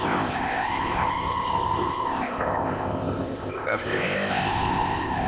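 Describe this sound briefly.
Racing-quad brushless motors and propellers whining in flight, the pitch rising and falling with the throttle, over a low wind rumble.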